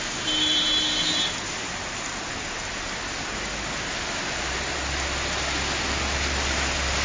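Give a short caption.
Heavy rain hissing steadily onto a flooded street, with water splashing.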